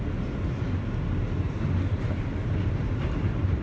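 New York City subway train running along the track, heard from inside the car: a steady low rumble.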